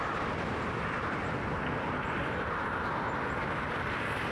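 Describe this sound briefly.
Traffic on a snowy road: vehicles passing one after another, each a slow rise and fall of tyre hiss.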